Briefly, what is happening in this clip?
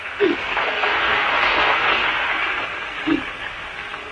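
Surf breaking on a sandy beach.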